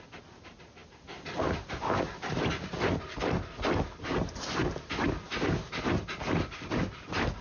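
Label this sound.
dog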